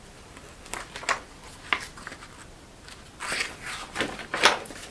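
Pages of a hardcover picture book being handled and turned: a few faint taps, then paper rustling about three and a half seconds in.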